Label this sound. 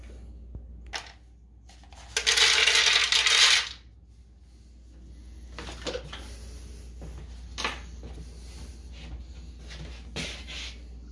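dog claws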